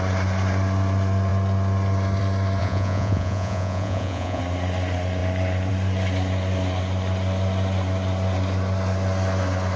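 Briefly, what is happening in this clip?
Valmet tractor's diesel engine running steadily under load, driving a PTO forage chopper that is grinding dry corn stalks into feed.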